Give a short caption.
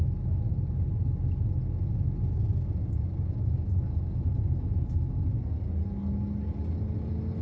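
Scania K230UB city bus's five-cylinder diesel engine running steadily with a deep drone.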